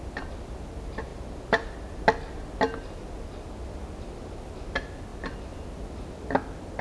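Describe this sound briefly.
Dry wood knocking and cracking in irregular sharp clicks, one to three at a time, as a dead standing pole is rocked back and forth.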